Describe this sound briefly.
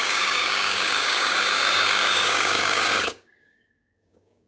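Milwaukee M18 Fuel Sawzall reciprocating saw run at full speed with no load, freshly cleaned and re-greased, as a test run.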